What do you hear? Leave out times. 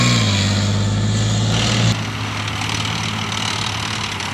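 Leopard 2 main battle tanks driving, their V12 diesel engines giving a steady low drone.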